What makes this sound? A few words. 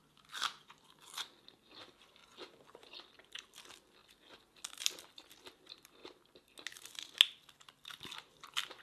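chewing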